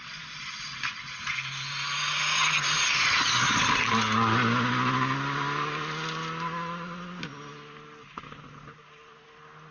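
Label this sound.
rally car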